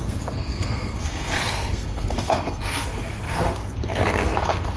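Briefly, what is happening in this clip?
The metal zipper of a laptop sleeve being drawn open around the case's edge in a series of rasping pulls, with handling rustle as the sleeve is lifted and turned.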